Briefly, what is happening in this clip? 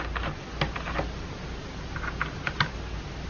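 Light, irregular plastic clicks and taps as fingers handle the plastic nozzles of an electric balloon pump while its motor is off.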